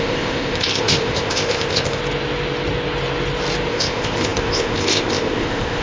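Small knife scraping scales off fresh sardines and cutting into the fish: short, irregular scratchy scrapes, a few louder ones in the first half, over a steady hum.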